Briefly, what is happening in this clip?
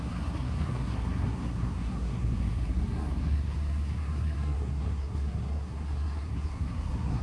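A car's engine and tyre noise as a steady low rumble, heard from inside the moving car.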